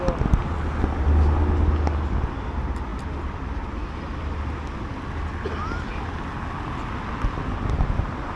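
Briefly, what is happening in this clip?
Urban street ambience.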